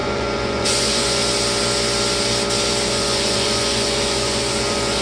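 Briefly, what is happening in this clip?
Spray gun hissing as lacquer is sprayed.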